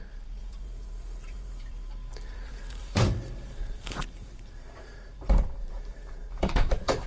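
The plastic freezer flap and door of a small single-door camper fridge being shut by hand: a few sharp knocks and clacks, the loudest about three seconds in, then more near the end. A low steady hum sits underneath.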